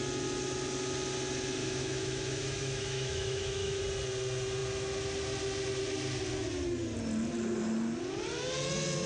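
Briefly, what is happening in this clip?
Brushless motors and propellers of a 7-inch FPV quadcopter (Brotherhobby Avenger 2806.5 1300kv motors) whining steadily.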